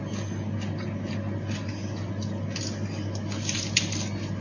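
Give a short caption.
Eating with the hands.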